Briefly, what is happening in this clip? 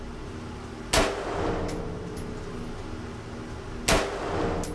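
Anderson Frontline AR-15 pistol with an 11.5-inch barrel firing 5.56 rounds.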